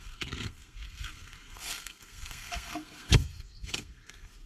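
Hand-tool digging and post-setting in soil: scattered knocks and scrapes from a manual post-hole digger and a wooden log post, with one loud thud about three seconds in.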